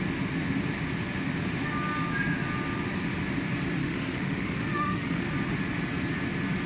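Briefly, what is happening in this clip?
Steady hum of running machine-shop machinery, with a few faint short metallic clinks from a wrench working the machine vise.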